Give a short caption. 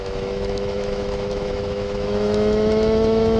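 Onboard sound of a sport motorcycle's engine lapping a race track: high revs with the pitch climbing under full throttle.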